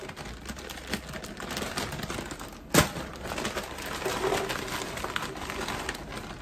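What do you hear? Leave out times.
Kitchen work at the stove.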